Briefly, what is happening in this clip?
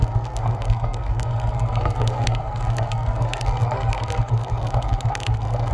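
Steady low rumble of a bicycle rolling over wet pavement in the rain, picked up through a handlebar-mounted GoPro Hero 4 in its waterproof housing, with many small ticks scattered throughout.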